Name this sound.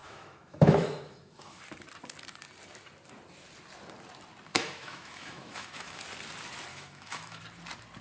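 plastic bag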